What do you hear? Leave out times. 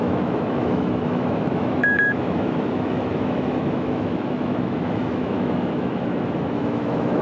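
2021 Aprilia Tuono V4 1100's V4 engine under way, its revs rising and falling over and over.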